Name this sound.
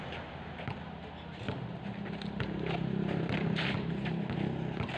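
basketball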